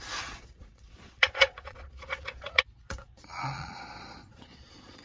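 Sharp metallic clicks and taps in two short clusters as the drain plug is handled and threaded back into the oil pan by hand, followed by a brief rustle.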